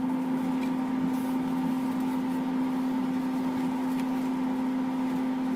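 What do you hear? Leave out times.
A steady electrical-sounding hum, with a few faint clicks.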